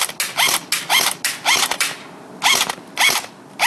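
Airsoft rifle firing single shots, about seven sharp snaps spaced roughly half a second apart, with a pause of about a second midway.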